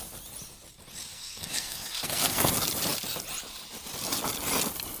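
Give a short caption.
Tekno MT410 electric RC monster truck driving over gravel.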